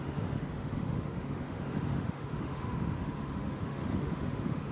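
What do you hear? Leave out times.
Honda CB500X's parallel-twin engine running at a steady cruise, with heavy wind rush on the helmet microphone.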